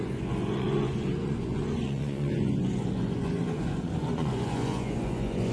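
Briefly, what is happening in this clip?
Several motorcycles revving and passing close by while their riders pull wheelies, engine notes overlapping and rising and falling in pitch.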